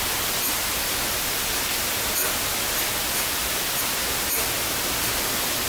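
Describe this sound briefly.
Graphite pencil drawing on paper: faint scratching strokes over a low hiss, with scattered sharp ticks as the point strikes the paper.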